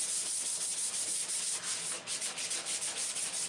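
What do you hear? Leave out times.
Hand-scuffing a Harley-Davidson FXR's steel fuel tank with an abrasive pad.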